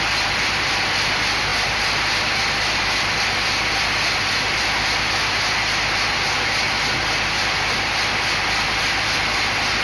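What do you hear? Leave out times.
Large log band sawmill running: a steady, loud, even machine noise with a low hum underneath.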